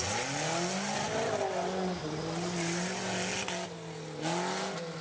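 Off-road 4x4 competition vehicle's engine revving hard in surges: the pitch climbs early, drops back about two seconds in, holds, dips and climbs again near the end. Patches of high hiss sound over the engine.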